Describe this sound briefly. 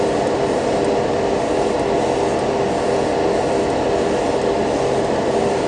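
Airbrush spraying thinned silver lacquer, a steady hiss of air and paint, over the constant hum of a spray booth's extraction fan.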